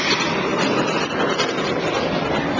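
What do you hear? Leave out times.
Loud jet noise from a Red Arrows BAE Hawk jet flying past with its Adour turbofan at display power.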